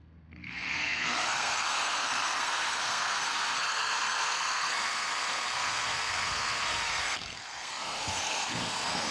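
Power drill boring through a rough-cut oak trailer deck board. The motor spins up with a rising whine about half a second in, runs steadily under load, eases off briefly near the end, then spins back up.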